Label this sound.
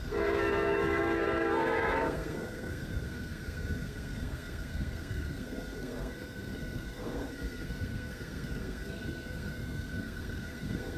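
train horn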